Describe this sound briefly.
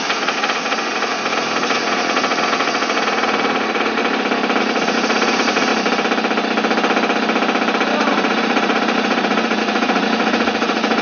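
Small air-cooled two-stroke pocket-bike engine running steadily.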